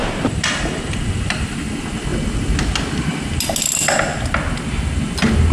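Ratchet wrench clicking in short spells, with scattered metal clicks and taps, while spark plugs are being loosened from a car engine. The loudest run of clicks comes about three and a half seconds in.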